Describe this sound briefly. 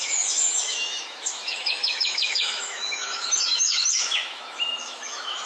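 Songbirds singing in short, rapid trilled phrases, one after another, over a faint steady hiss.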